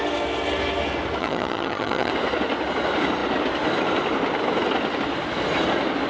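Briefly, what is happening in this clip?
Diesel locomotive horn sounding several long chord blasts at a crossing.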